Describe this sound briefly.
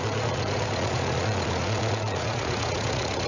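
Massey Ferguson tractor engine running steadily as it drags felled ash logs out of the woods, with a few brief dips in level.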